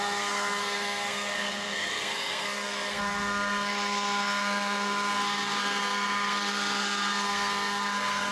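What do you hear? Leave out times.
A motor-driven garden leaf machine running with a steady whine and rush of air.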